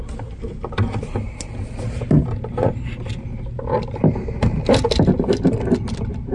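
Small clicks and taps of needle-nose pliers and copper wire against a light switch as a hook is bent in the wire end and set on the terminal screw. The sharpest click comes about two seconds in, with a quicker run of clicks a little past halfway.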